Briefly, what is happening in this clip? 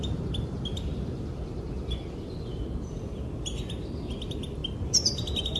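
European goldfinch twittering: rapid, high chirps and trills in quick runs.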